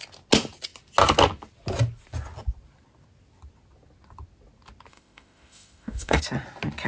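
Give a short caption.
Handling noises from clear acrylic stamping: a few sharp clicks and taps as the stamp is re-inked and pressed onto the card. After a quiet stretch, a tissue rustles and crinkles as it wipes the black ink off the stamp.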